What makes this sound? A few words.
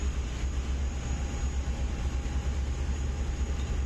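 ship machinery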